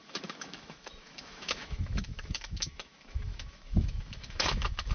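Hands working small plastic items while loading PVA mesh bags: scattered clicks and rustles, with a low rumble that comes and goes from about two seconds in.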